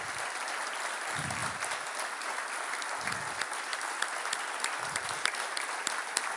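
Audience applauding: a steady wash of many hands clapping.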